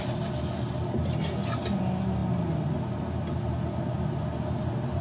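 Steady mechanical hum at a lit gas stove, with a few faint clinks of a ladle against a stainless steel pot.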